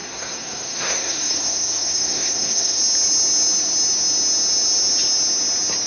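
Insects buzzing in a high, steady chorus that swells louder about one and a half seconds in and holds.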